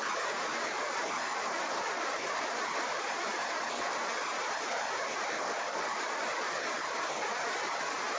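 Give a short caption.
Kadıoğlu Nutmec 180E green-walnut peeling machine running with a load of walnuts, a steady, unbroken rushing noise of nuts and water tumbling inside it as their green husks are stripped off.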